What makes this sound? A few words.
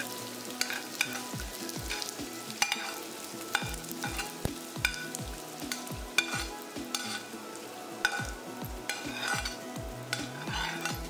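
frying onion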